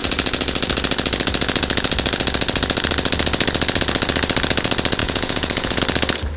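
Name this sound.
machine gun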